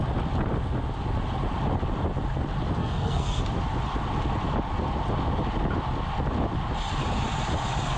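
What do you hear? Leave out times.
Wind rushing over a bicycle-mounted camera's microphone while riding at around 20 mph, a steady, loud rumble. A higher hiss swells and fades several times.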